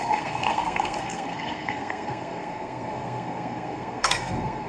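Coffee poured from a stainless-steel French press into a ceramic mug: a steady splash of liquid filling the cup. A short, sharp knock comes about four seconds in.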